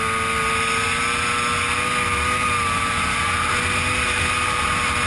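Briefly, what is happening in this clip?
Arctic Cat Crossfire 700 snowmobile's two-stroke twin engine running hard up a snowy hill.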